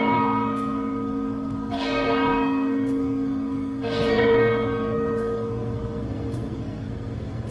Laurier-Est, Montreal, QC, Canada - Église Saint-Stanislas de Kostka
Recording of Église Saint-Stanislas de Kostka's bells and around traffic at noon.